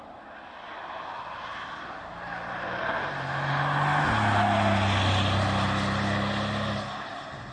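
Prototype third-generation Porsche Panamera driving past at track speed: a muted engine and exhaust note with tyre and wind rush swells as it approaches, drops in pitch about three and a half seconds in, then fades away.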